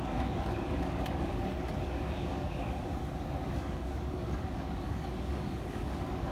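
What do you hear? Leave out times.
Escalator running: a steady low mechanical drone and rumble with a faint constant hum, heard while riding it.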